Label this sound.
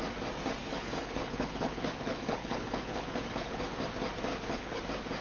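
pencil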